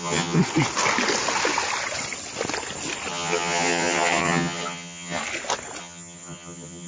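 Creek water splashing and sloshing, with scattered knocks and clicks, dying down after about five seconds to a faint steady hiss.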